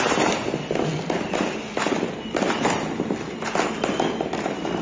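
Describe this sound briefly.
Fireworks and firecrackers going off without a break: many overlapping bangs and pops over a steady crackle.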